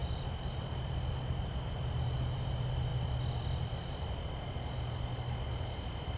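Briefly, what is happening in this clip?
Insects trilling in a steady, continuous chorus, with a fainter pulsing chirp above it, over a constant low rumble.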